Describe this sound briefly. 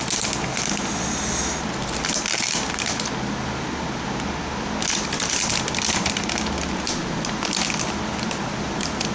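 Clear plastic packaging bag crinkling and rustling in irregular bursts as it is handled and pulled open, with short pauses between.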